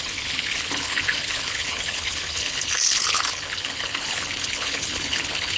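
Oil sizzling in a frying pan, a steady crackling hiss, with a short louder crackle about three seconds in.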